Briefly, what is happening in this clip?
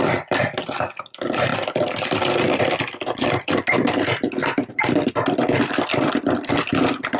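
Ice cubes clinking and rattling in a tall glass as a glass straw stirs the drink: a fast, continuous clatter of small knocks.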